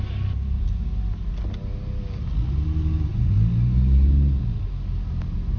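Car engines running in slow traffic, a steady low rumble, with one engine revving up and dropping back about two and a half to four and a half seconds in.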